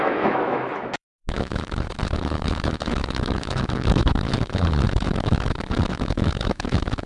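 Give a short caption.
Thunderstorm noise.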